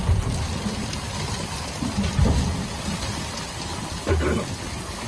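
Heavy rain on the sea and the boat, with wind buffeting the microphone in irregular low gusts, the strongest about two and a half seconds in.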